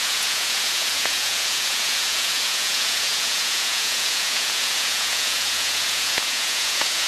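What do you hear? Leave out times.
Waterfall spilling from a high cliff and splashing onto the rock below: a steady, even hiss of falling water.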